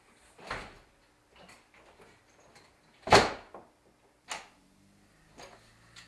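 A wooden interior door being opened and pushed shut by hand: several sharp knocks and latch clicks, the loudest thud coming about three and a half seconds in.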